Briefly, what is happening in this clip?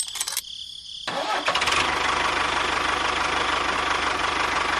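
Tractor engine running steadily.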